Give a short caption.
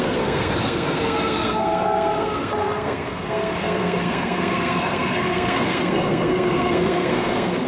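Long freight train of empty steel wagons rolling past close by, a loud steady rumble with the wheels squealing in several held high tones.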